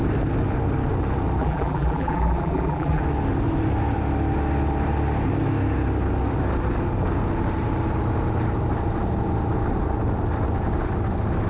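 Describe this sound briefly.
Motorcycle engine running at road speed, its hum drifting gently up and down with the throttle, under a steady low rush of wind on the microphone.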